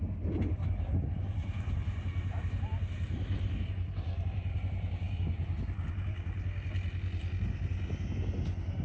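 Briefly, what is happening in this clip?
Off-road vehicle engines idling together, a steady low drone.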